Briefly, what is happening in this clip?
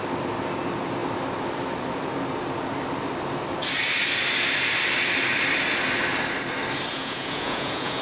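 Idling 185-series electric trains humming steadily.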